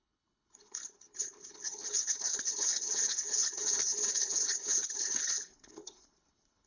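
Hand-cranked Brother sewing machine stitching: a fast, even clatter of the needle mechanism that starts about half a second in and stops about five and a half seconds in.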